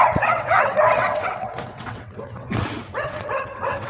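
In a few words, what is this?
dogs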